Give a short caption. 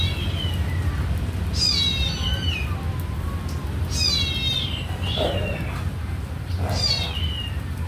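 Kitten meowing again and again.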